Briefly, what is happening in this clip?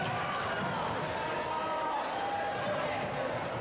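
A basketball dribbling on a hardwood gym floor under steady spectator chatter, echoing in a large gymnasium.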